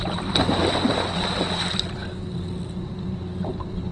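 A hooked bass thrashing and splashing at the water's surface beside the boat for about two seconds. A steady low hum runs underneath.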